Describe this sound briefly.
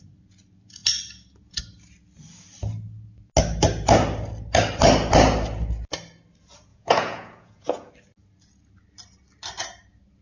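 Metal tools clicking, clinking and scraping against a rusty steel pistol frame as it is worked on and handled, in short separate strokes.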